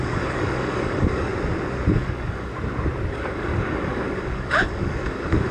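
Steady seaside ambience of wind and waves. About four and a half seconds in there is one short, sharp sound, the loudest moment.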